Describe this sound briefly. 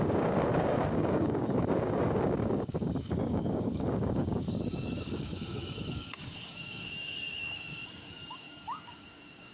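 Battery-powered children's ride-on toy truck driving on concrete: its plastic wheels rumble and its electric motor whines. The sound is loud up close.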